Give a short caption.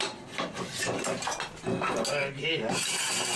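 Wooden pieces and tools clattering and knocking as they are handled on a workbench: a quick run of sharp clicks, knocks and clinks.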